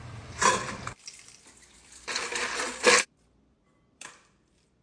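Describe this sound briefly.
Kitchen food-prep noises in a few short bursts.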